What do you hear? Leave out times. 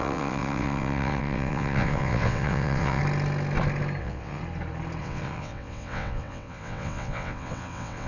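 Detroit Diesel engine in a 1951 Dodge M37 truck, heard from the open cab.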